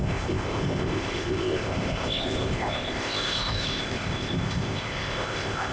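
Metal scraping and brief high squeals, about two to three and a half seconds in, as a new key blank is worked in a scooter's ignition lock with pliers and a flat hand file to cut it to fit. A steady low rumble runs underneath.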